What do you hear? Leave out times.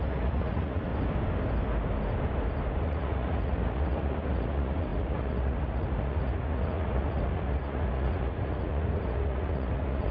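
Steady, loud, low rumbling noise with no distinct events.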